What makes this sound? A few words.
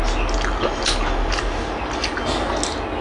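chewing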